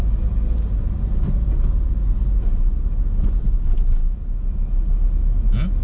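Car interior noise while driving: a steady low rumble of the engine and tyres on the road, heard from inside the cabin.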